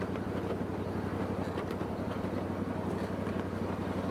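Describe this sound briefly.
Miniature train's engine running steadily, a low even hum with occasional faint clicks over it.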